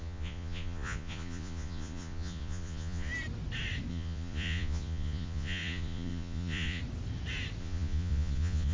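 Crows cawing: a run of short, harsh caws about once a second starting about three and a half seconds in, and one more near the end, over a low rumble.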